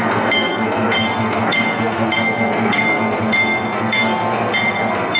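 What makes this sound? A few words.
locomotive bell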